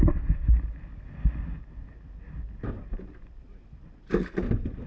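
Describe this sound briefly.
Knocks and thumps against a small fibreglass boat's hull and deck as a speared grouper is handled aboard.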